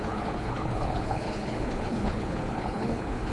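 Classroom background noise: a steady low rumble with faint, indistinct murmuring, and a soft thump near the end.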